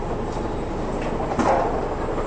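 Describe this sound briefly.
Redington Model 9V vertical cartoner running.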